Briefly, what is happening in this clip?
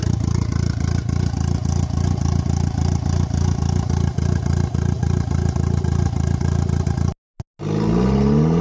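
Turbocharged Mazda Miata four-cylinder, running with its exhaust dumping straight out of the turbo with no downpipe: loud, with rapid exhaust pulses.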